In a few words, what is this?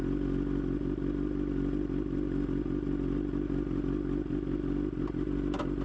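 motorcycle engine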